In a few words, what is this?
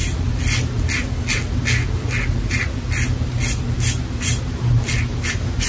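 safety razor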